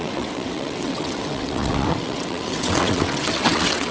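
Water running and spraying steadily on an inflatable water slide and its splash pool, with a couple of soft splashes about two and three seconds in.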